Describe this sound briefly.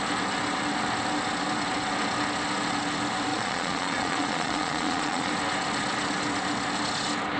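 Warco 280V metal lathe running steadily, its chuck spinning a cast-iron wheel rim that is being turned to size. There is a constant hum and a high whine.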